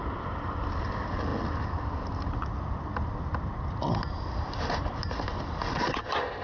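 Steady low rumble of wind on the microphone, with scattered clicks and a couple of short brushing knocks as the fishing rod and gear are handled, around three and a half and five and a half seconds in.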